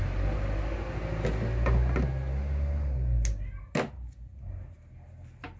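Shoe-patcher sewing machine's electric motor running with a low hum, dying away about three seconds in. A few sharp clicks follow, the loudest about four seconds in.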